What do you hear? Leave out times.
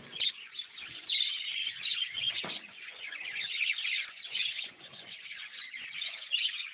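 Budgerigars chattering, a dense run of short overlapping chirps and warbles that never stops.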